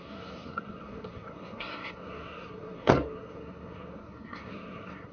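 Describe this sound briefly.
A car engine running steadily.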